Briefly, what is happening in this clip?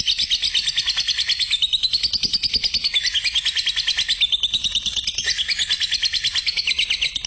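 Fischer's lovebird singing a long 'ngekek' chatter: a rapid, almost unbroken stream of high, shrill chirps.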